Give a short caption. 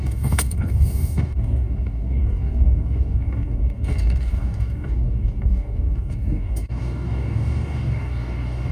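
Pickup truck's cab noise while driving on a dirt track: a steady low engine and road rumble.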